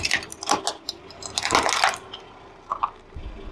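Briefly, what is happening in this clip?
Objects crushed one after another under a slowly rolling car tyre.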